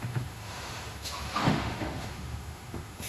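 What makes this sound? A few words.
thermoformer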